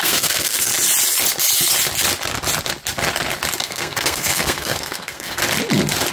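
Plastic snack bag crinkling and rustling as it is handled and opened, loudest about one to two seconds in, then settling into lighter crackles.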